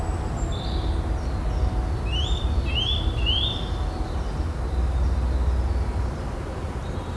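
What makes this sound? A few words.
songbird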